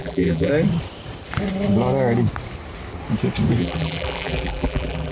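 Men talking and one laughing, over a steady high, thin trill of night insects such as crickets. A brief hissing rustle comes about three and a half seconds in.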